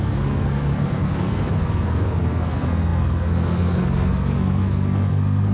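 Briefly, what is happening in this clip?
Steady hum of road traffic.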